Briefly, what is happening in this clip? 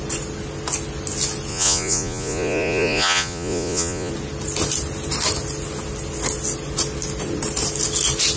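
Slime being handled: irregular small clicks, taps and clinks against a hard container.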